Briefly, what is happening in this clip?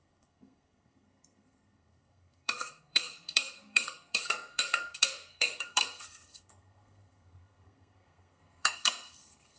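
A metal spoon clinking and scraping against a stainless steel pot while béchamel sauce is scraped out of it. The clatter comes in scattered bursts.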